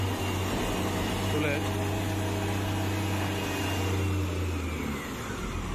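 Reach stacker's diesel engine running with a steady low hum that eases off about four and a half seconds in, with a faint whine falling in pitch over the last few seconds.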